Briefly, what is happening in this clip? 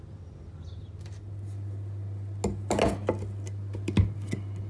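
Sharp knocks and taps of a wooden cutting board being handled on a countertop.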